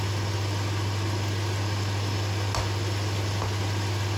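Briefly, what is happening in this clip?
Steady low hum of a running kitchen appliance with a faint hiss, broken by about seven sharp clicks of a wooden spatula against the pan as pineapple is stirred into the simmering stew.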